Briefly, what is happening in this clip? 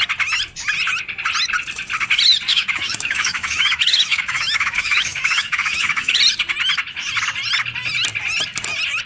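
Yellow-vented bulbuls calling and chattering all at once, many rapid calls overlapping with no pause: a noisy bulbul lure recording of the kind played to draw wild bulbuls in.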